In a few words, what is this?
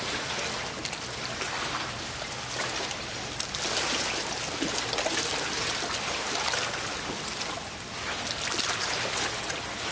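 water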